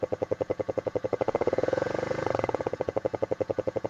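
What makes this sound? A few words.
motorcycle exhaust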